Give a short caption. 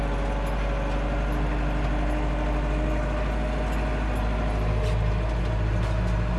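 Perkins four-cylinder diesel engine of a Landini Blizzard 65 tractor running steadily under load while pulling a fixed-tine harrow, heard from the cab.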